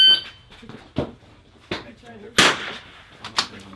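A competition shot timer gives one short start beep. It is followed by a few light clicks and knocks and one loud, sharp .22 LR rifle shot about two and a half seconds in, with another sharp click near the end.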